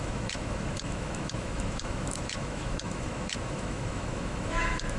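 Regular ticking, about two ticks a second, over a low steady hiss.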